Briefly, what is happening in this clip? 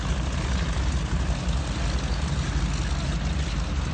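North American T-6 Texans' nine-cylinder Pratt & Whitney R-1340 radial engines running at low taxi power, one taxiing close past; a steady, heavy low rumble.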